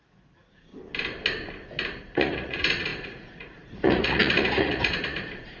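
Series of sharp metallic knocks and rattles from the chain-link backstop fence the camera sits against: several single knocks starting about half a second in, then a louder, denser run of rattling about three and a half seconds in that fades away.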